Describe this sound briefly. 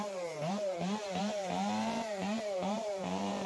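Two-stroke chainsaw running and revving.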